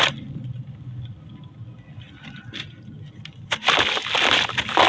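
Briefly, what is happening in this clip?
Sun-dried slabs of red brick soil and sand crumbled by hand, with the crunching grains falling into a tub of water.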